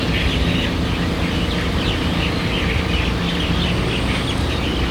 勇士堡, Lieyu Township - Birds singing
Birds singing, Abandoned military facilities
Zoom H2n MS +XY
4 November, ~09:00